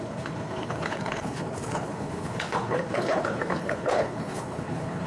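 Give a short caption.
A plastic CNC dust shoe being pushed and fitted onto the router mount by hand: a few light clicks.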